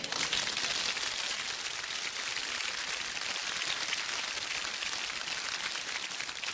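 A large studio audience applauding: dense, steady clapping that eases off slightly near the end.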